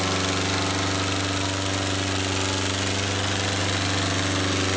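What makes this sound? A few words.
tractor engine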